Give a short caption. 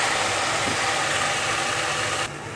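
Loud sizzling as wet mashed boiled pumpkin hits hot oil tempered with bay leaf, onion and garlic in a frying pan.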